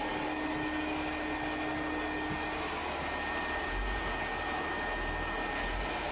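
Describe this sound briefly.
Vacuum cleaner running steadily, a constant rushing suction sound as the floor nozzle is pushed over a tiled floor.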